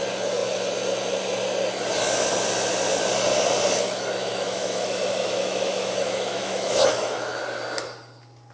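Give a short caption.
Hair dryer blowing air onto wet alcohol ink on a linen panel, running steadily with a hum.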